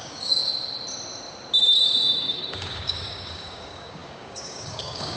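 Basketball game sounds: sneakers squeaking on the court in several short, high squeals, with a basketball bouncing.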